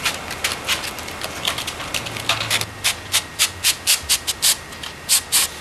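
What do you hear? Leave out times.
A hand patting and rubbing skateboard grip tape down onto the deck.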